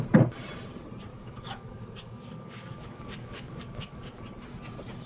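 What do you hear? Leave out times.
Wood and paper being handled on a workbench: a paper template and plywood sheet sliding and rubbing, with a few sharp wooden knocks.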